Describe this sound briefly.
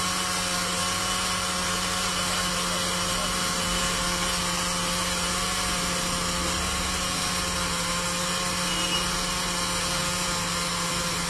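Electric countertop blender motor running steadily at one speed, blending a liquid lemon drink.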